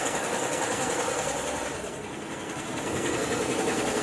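Small engine running steadily with a fast, even mechanical ticking. It drops in level briefly a little past halfway.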